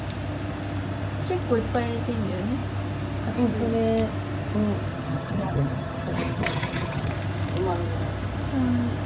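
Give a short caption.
A metal spoon stirring and scooping beaten egg in a stainless steel bowl, with scattered sharp clinks of metal on metal.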